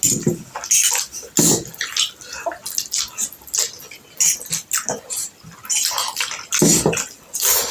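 Two people slurping and chewing mouthfuls of chow mein noodles in a run of irregular wet slurps, with the loudest slurps about one and a half seconds in and again near seven seconds.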